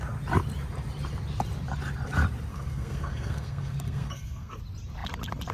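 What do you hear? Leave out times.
Dogs play-wrestling.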